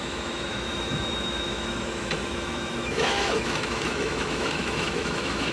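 FDM 3D printer running while it prints a plastic battery holder: its stepper motors whir as the print head travels, over the steady hum of its cooling fan. The motor tones shift briefly about three seconds in.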